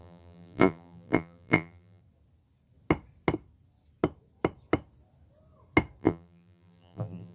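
Small hand hammer striking the top of a stone block laid in fresh mortar: about a dozen sharp knocks, each with a short clink, in uneven twos and threes, the last two softer.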